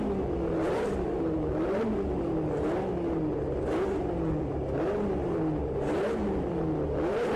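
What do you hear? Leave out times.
1974 Hesketh 308's Cosworth DFV V8 engine heard onboard at racing speed, its pitch climbing as it revs and dropping sharply at each gear change, over and over as the car accelerates and brakes.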